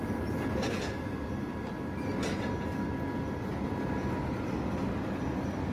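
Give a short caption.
A passenger train hauled by a TEP70BS diesel locomotive rolling past at low speed.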